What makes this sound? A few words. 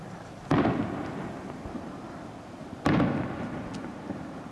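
fireworks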